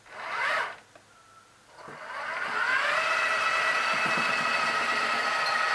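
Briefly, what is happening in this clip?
1/6-scale King Tiger model tank turret traversing: the traverse motor and gearing whine, and the deck's ball-bearing ring grinds over scratched paint, which is the cause of the noise.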